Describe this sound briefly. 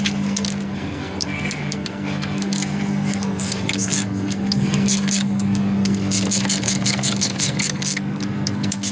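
Hand ratchet wrench clicking as nuts are run down on the studs holding the cylinder liner bank.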